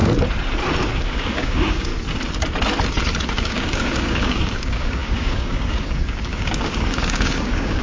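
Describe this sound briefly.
Wind buffeting the microphone of a mountain biker descending a dirt trail, over the rumble of tyres on dirt and the rattle of the Propain Spindrift bike over bumps.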